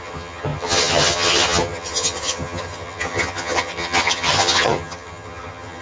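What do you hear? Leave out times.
Brisket pan sauce simmering faintly in an aluminium pot.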